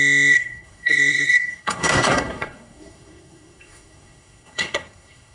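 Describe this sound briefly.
Microwave oven finishing its cycle.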